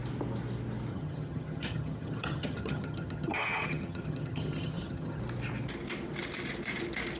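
A cup of flour tipped into an old metal hand-squeeze flour sifter with a short soft rush about three and a half seconds in, then the sifter's squeeze handle clicking rapidly, several times a second, as it sifts the flour into a glass bowl.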